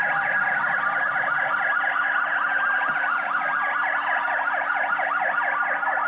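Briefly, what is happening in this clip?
Several motorcycle sirens sounding at once, fast-warbling and slowly wailing tones overlapping, from a motorcycle escort unit riding in formation, heard through a television broadcast.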